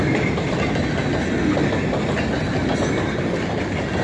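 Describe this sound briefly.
Freight train of covered hopper cars rolling past close by: a steady, loud rumble of steel wheels on the rails. A few sharp clicks come as wheels pass over rail joints.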